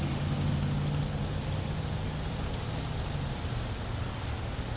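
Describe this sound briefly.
City street traffic.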